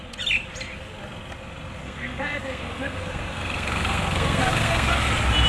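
A motor vehicle approaching, its engine and road noise rising steadily over the second half and loudest at the end, with a few short chirps near the start.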